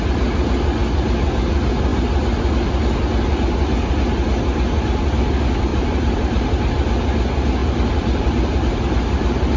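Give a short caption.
16V280ZJA V16 diesel engine of a diesel locomotive idling steadily, a deep, even rumble that does not change.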